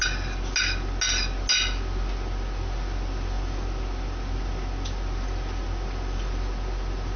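A metal spoon clinks against a ceramic plate five times, about half a second apart, the last the loudest. Then only a steady electrical hum remains.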